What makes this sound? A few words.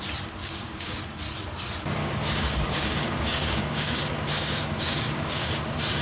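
spray can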